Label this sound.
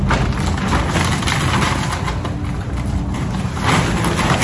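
dry leaves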